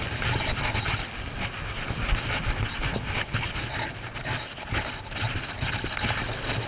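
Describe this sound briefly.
A conventional fishing reel being cranked steadily against a hooked stingray, with irregular small clicks from the reel. Wind rumbles on the microphone and surf washes on the beach under it.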